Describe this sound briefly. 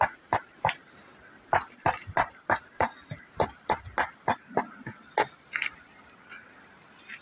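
Pestle pounding in a clay mortar.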